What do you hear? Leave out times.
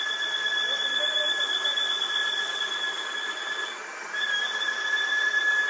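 Steady high-pitched whine from a truck-mounted hydraulic bucket lift, typical of its hydraulic pump running.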